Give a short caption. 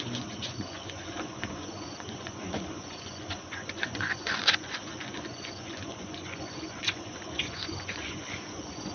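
Cats chewing crisp corn-stick snacks (Momogi), heard as irregular sharp crunching clicks. Behind them a cricket chirps at intervals over a steady insect drone.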